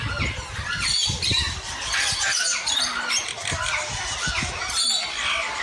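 Many aviary birds calling at once: short, high chirps and squawks that overlap, over a low, uneven rumble.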